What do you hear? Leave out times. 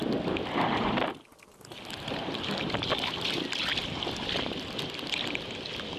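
Heavy rain falling steadily on a flooded street.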